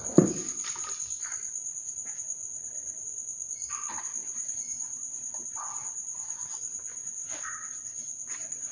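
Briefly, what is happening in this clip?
Cricket trilling steadily on one high pitch.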